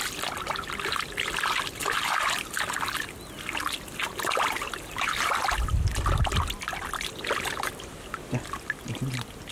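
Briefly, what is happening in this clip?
Hands and bare feet splashing and squelching in shallow muddy water and soft mud as a man gropes for fish, in irregular sloshes and drips.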